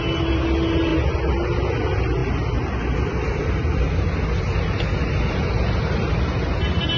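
Highway traffic passing close by: trucks and cars with engine and tyre noise, and a steady tone that fades out about half a second in.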